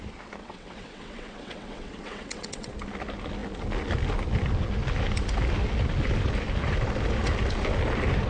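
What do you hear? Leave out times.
Wind buffeting the microphone of a riding mountain biker's camera, with the bike's tyres rolling over a dirt and gravel track.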